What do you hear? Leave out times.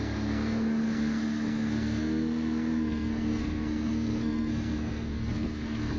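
Sea-Doo jet ski engine running at speed.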